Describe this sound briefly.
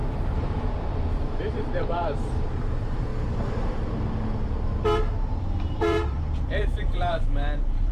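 Inside a moving sleeper bus: a steady low rumble of the engine and road.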